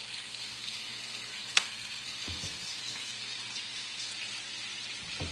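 Chopped meat and chorizo sizzling steadily in a frying pan. There is a sharp click a little under one and a half seconds in, and a soft low knock twice.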